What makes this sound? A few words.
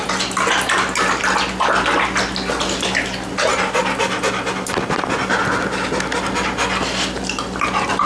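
dog drinking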